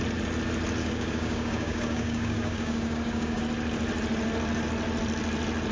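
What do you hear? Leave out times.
Porsche 917's air-cooled flat-twelve engine idling loudly through its twin exhaust pipes.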